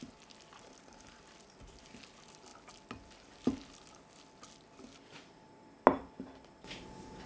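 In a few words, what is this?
cooking pot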